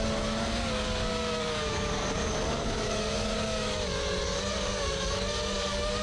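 Motors and propellers of a Charpu 210 Storm Edition FPV racing quadcopter whining in flight, heard from its onboard camera. Several close tones waver up and down with the throttle over a steady rush of wind noise.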